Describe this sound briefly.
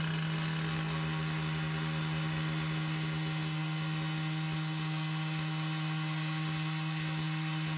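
Handheld two-stroke gas cut-off saw running at full throttle as its abrasive wheel cuts through a chain-link fence, a grinding hiss over the engine note, which dips briefly under load a few times.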